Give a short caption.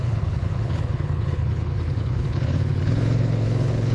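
ATV engine running steadily at low speed, with Polaris RZR side-by-side engines revving as they drive through a muddy water hole.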